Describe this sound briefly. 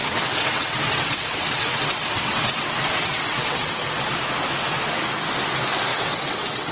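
Model Castle class locomotive and its coaches running past close by on the track: a steady, dense rolling hiss of wheels on rails.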